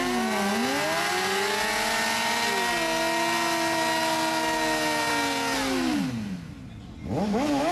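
Sport motorcycle engine revved up and held at high revs during a rear-tire burnout, then dropping off about six and a half seconds in, followed by a few quick rev blips near the end.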